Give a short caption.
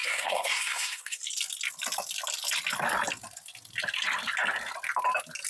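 Water running from a wall tap and splashing as bowls are rinsed under the stream over a concrete sink, the splashing rising and falling unevenly as the bowls are turned and moved.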